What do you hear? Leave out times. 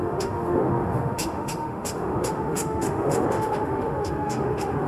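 Woodpecker fledgling in the nest hole making sharp, short begging calls.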